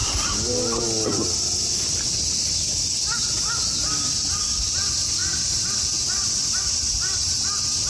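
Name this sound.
bird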